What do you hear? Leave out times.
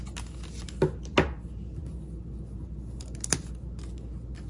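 Trading-card pack wrapper being handled and torn open: quiet, intermittent crinkling and rustling with a few sharper crackles.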